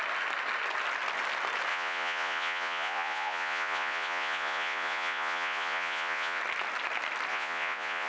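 Large audience in a sports hall applauding steadily, dense continuous clapping without a break.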